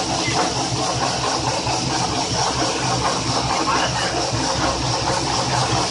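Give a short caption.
Carrot roller washing machine running steadily: a constant motor hum under the hiss of water spraying from the nozzles onto the carrots.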